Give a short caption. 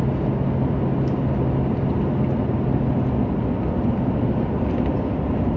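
Steady engine and road noise inside a pickup truck's cab while it drives along a road.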